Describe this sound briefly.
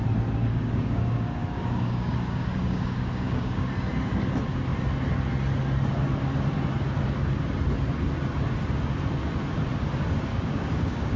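JR Kyushu 815 series electric train (KuMoHa 815-25) running on a downgrade, heard from behind the cab: a steady rumble of wheels on rail.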